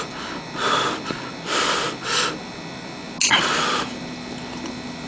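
A person eating close to the microphone: chewing and breathing noises in a few short soft bursts, with a sharp click about three seconds in.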